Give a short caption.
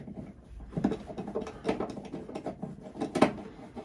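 Irregular clicks, knocks and metallic rattles of a home electrical service panel's metal cover and screws being handled and fastened.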